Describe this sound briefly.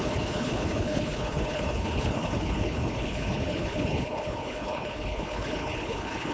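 Truck-mounted disinfectant mist cannon spraying: a steady rush of air with constant whining tones from its blower, over engine and road noise.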